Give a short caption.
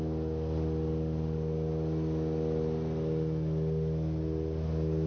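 Propeller aircraft's engine and propeller heard from inside the cabin in cruising flight: a loud, steady drone with a slow, wavering throb.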